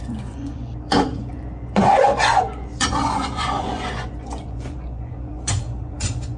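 Pots and utensils being handled in a home kitchen: a sharp knock, then a louder clatter, a stretch of hissing, rubbing noise, and two light clicks near the end.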